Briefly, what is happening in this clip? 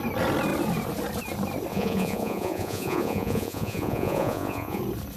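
Two lionesses and a male lion fighting at close quarters, growling and snarling in repeated surges of loudness.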